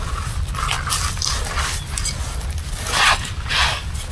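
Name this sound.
forest litter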